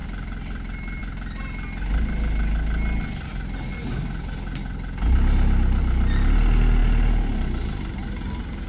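Small cab-over flatbed truck's engine running as the truck manoeuvres. It picks up twice under throttle, briefly about one and a half seconds in and for about two seconds from the middle, then drops back to a steady idle.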